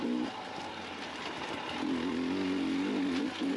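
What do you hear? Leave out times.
2024 Husqvarna TE300's single-cylinder two-stroke engine under a rider, revving up and dropping back over and over as the throttle is worked, with short lulls where it falls off before climbing again.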